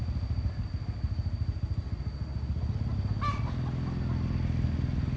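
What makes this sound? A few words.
engine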